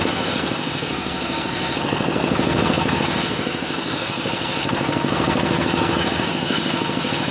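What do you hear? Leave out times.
Band sawmill with the blade cutting mahogany.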